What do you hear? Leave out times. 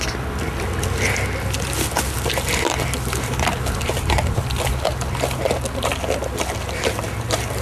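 English Mastiff chewing and gnawing a raw pork butt: irregular wet chewing and crunching.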